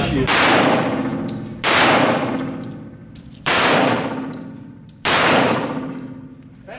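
Four pistol shots about one and a half seconds apart, each followed by a long ringing tail echoing off the concrete walls of an indoor range.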